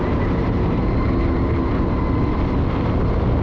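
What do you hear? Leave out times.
Go-kart engine heard onboard at speed, its note rising and falling as the kart accelerates down straights and lifts for corners.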